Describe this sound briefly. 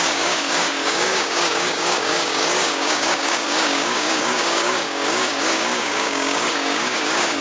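Petrol string trimmer running at high revs, its pitch wavering up and down as the line cuts through long, thick grass.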